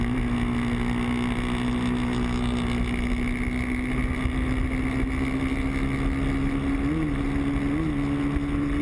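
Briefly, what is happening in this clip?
Moto3 racing motorcycle's engine at high revs, heard onboard.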